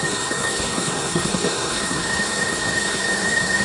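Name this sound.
stand mixer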